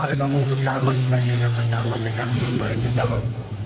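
A man talking over the steady low hum of a nearby motor vehicle engine running.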